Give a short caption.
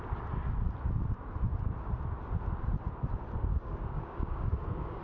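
Strong wind buffeting the microphone.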